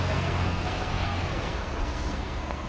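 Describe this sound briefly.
A motor vehicle passing on the city street.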